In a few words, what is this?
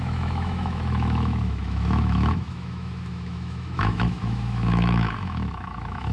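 dump truck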